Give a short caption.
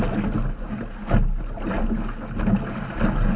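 Optimist dinghy sailing through chop: water splashing and slapping against the hull in frequent sudden hits over a steady low rush of wind on the microphone.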